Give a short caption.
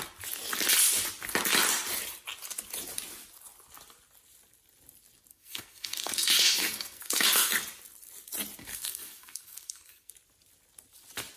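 A large lump of glossy slime mixed with clay being squeezed, folded and stretched by hand, making wet crackling and squishing sounds.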